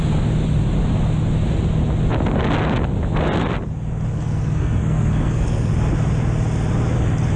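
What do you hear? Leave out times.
Wind buffeting the microphone and water rushing past an inflatable banana boat towed at speed through a motorboat's wake. Under it runs a steady low drone from the towing motorboat.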